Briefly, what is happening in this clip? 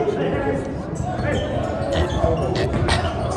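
Basketball bouncing on a hardwood gym floor in play, many short knocks throughout, with voices of players and spectators echoing in the large gym.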